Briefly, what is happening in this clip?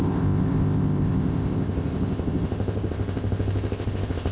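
Car driving along a road, heard from inside the cabin: a steady low rumble of engine and tyres.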